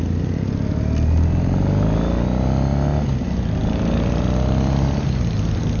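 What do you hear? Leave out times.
Cruiser motorcycle engines running at highway speed with wind rush.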